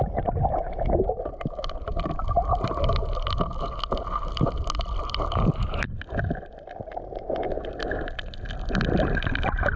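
Underwater sound picked up by a submerged camera: a muffled rumble of moving water with many sharp clicks and crackles, and a faint steady hum through most of it.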